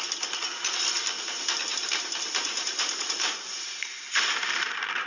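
Fast mechanical rattling and clattering from the film trailer's soundtrack, with a brief high tone and then a loud sharp crash near the end.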